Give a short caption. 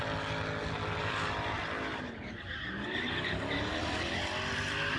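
A car's engine held at high revs while it spins its rear tyres in donuts and burnouts, with the tyres squealing. The engine note swings up and down as the car circles.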